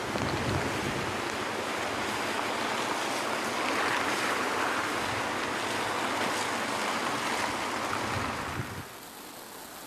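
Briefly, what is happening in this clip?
Rushing, splashing floodwater as vehicles drive through a flooded road in a storm, with wind on the microphone.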